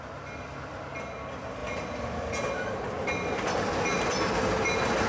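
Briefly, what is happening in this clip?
Norfolk Southern diesel freight trains passing.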